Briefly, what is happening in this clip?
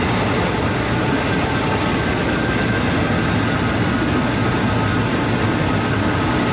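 Steady, loud rumble of a train, heard from inside a non-air-conditioned third-class railway carriage.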